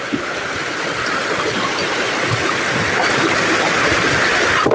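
Shallow stream rushing over rocks, with water sloshing around a person wading and handling stones in it. A short, louder splash comes near the end.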